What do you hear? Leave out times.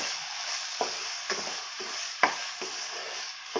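Paneer and vegetables sizzling in a non-stick kadai while a spatula stirs them, knocking and scraping against the pan many times.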